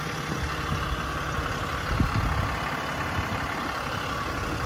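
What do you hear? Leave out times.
A Ram 4500's 6.7-litre Cummins inline-six turbo-diesel idling steadily, with a few dull thumps over it.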